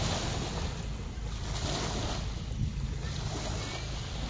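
Wind on the microphone over a steady low rumble, with waves washing in swells that rise and fall every second or two.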